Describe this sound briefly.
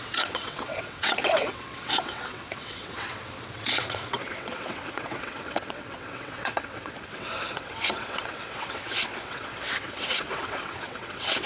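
Kitchen knife chopping onion, red chilies and spring onions on a round wooden chopping block.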